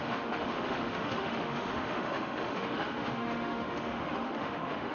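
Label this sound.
train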